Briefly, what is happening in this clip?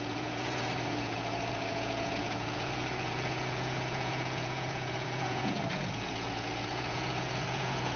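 Mustang 1000 skid steer's Wisconsin four-cylinder gas engine running steadily, its pitch dipping and changing a few times as the machine lowers its bucket and drives.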